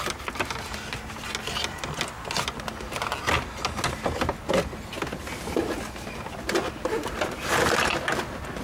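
Hard plastic clicks, taps and rattles as a car's center console trim bezel is handled and worked into place, with a louder cluster of knocks about seven and a half seconds in.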